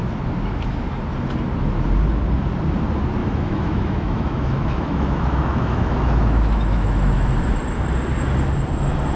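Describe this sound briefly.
Road traffic close by.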